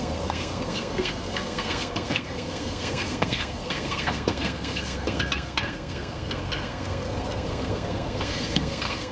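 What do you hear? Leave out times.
Rice stir-frying in a wok over a gas burner: a steady sizzle with frequent clacks and scrapes of a metal ladle against the wok, over the low rush of the burner flame.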